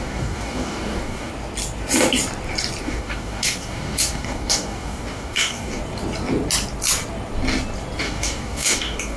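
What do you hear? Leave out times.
Close-miked eating sounds: wet lip smacks and mouth clicks while chewing soft millet dhido with nettle soup, eaten by hand.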